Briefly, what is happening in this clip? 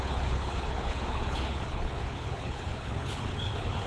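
Diesel railcar engine running with a steady low rumble as the KiRo 185 train starts to pull away.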